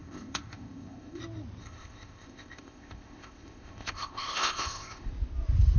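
Scattered faint clicks, then a louder stretch of rustling, scraping and knocking over the last two seconds or so.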